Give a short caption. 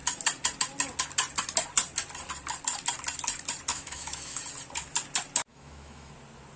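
Metal wire whisk beating raw eggs in a ceramic bowl.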